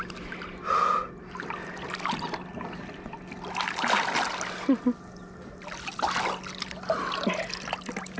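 A swimmer plunging into cold river water: a loud splash about three and a half seconds in as he goes under, with sharp breaths and smaller splashes and sloshing as he swims.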